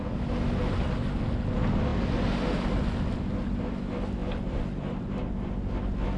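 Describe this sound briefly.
Wind buffeting the microphone over the rush of water past a sailboat's hull, with a low steady hum underneath.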